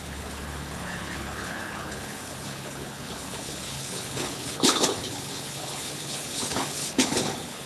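Noodles sizzling and frying in a hot wok, with two sharp metal clangs of the ladle against the wok, about four and a half seconds in and again near the end.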